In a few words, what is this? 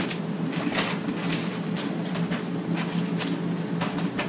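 medical supplies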